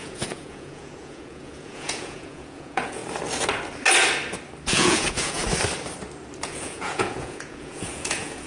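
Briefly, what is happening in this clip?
Fabric of dresses rustling and rubbing as they are lifted and turned over by hand close to the phone, coming and going.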